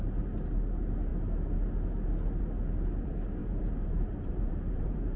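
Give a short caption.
Steady in-flight cabin noise inside an Airbus A380-800: a continuous low rumble of airflow and engines.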